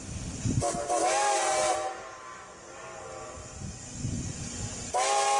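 Steam whistle of Strasburg Rail Road No. 90, a 2-10-0 Decapod steam locomotive, blown in two long blasts, each a little over a second long and about three seconds apart. Between the blasts the locomotive's exhaust can be heard chuffing.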